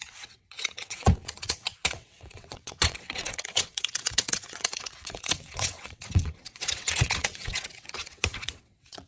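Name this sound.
toy packaging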